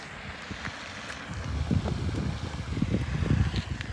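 Wind buffeting the microphone, a gusty low rumble that grows stronger about halfway through.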